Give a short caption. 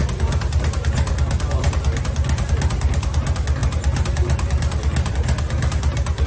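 Speed bag being punched at high speed, rebounding off its wooden platform in a steady, very fast drumming rattle that keeps up without a pause.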